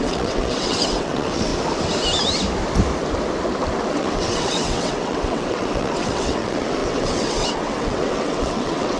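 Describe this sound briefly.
Steady rushing of a small mountain trout stream, with scattered brief high-pitched sounds over it.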